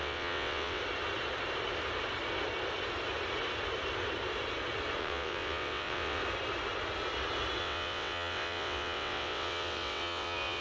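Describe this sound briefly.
Antonov An-225 Mriya's six Ivchenko-Progress D-18T turbofans running at low power as the aircraft rolls slowly along the ground.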